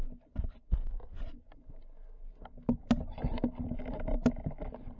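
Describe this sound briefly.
Underwater sound picked up through a speargun-mounted camera's waterproof housing: scattered sharp clicks and knocks from the gun and housing being handled, over churning water noise and a faint steady hum.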